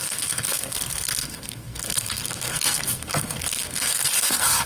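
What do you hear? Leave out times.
Black plastic mailer bag crinkling and tearing as it is pulled open by gloved hands, with irregular rustling and a few sharp crackles.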